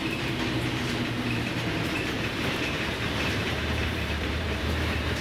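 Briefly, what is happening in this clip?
Inside a LiAZ-677M bus on the move: steady engine and road rumble with a drone that drifts in pitch, and scattered clicks and rattles from the body.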